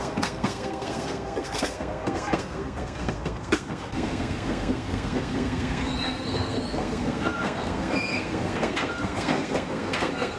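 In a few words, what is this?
train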